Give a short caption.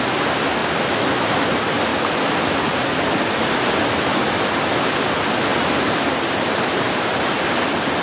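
A many-tiered waterfall rushing steadily as water spills over stepped rock ledges into a pool, an even, unbroken wash of water noise.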